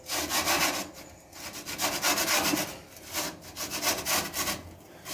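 Slotted metal pizza peel scraping across a pizza stone in a run of short strokes, as a pizza is worked off the peel and pushed further back onto the stone.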